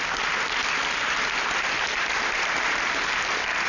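Audience applause: many hands clapping in a dense, steady patter.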